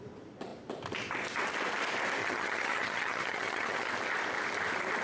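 Audience applauding: the clapping starts about half a second in and quickly builds to steady applause.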